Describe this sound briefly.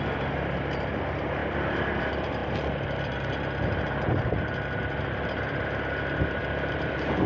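Motorcycle riding along a road, heard from the rider's seat: the engine runs steadily under a dense rush of wind and road noise on the microphone.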